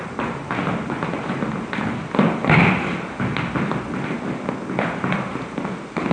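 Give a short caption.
Steel training longswords clashing in a fencing bout, amid the thuds of the fencers' footwork on a hard floor.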